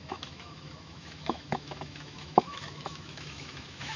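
Footsteps on dry leaf litter: five or six soft, scattered crackles and clicks over faint background, the sharpest about two and a half seconds in.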